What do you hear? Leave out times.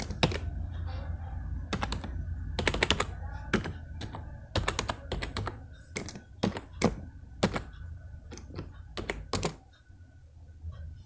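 Typing on a phone's touchscreen keyboard.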